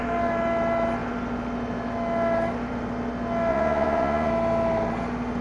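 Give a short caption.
John Deere 2038R compact tractor's three-cylinder diesel engine running steadily as the front-end loader bucket is worked.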